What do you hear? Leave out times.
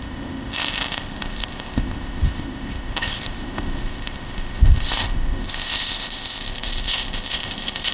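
Pieces of cured construction foam being squeezed and torn apart by hand, giving a crisp, meringue-like crackling crunch.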